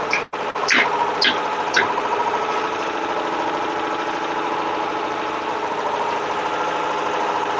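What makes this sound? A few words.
embroidery machine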